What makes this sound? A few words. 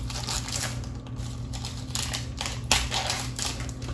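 foil wrapper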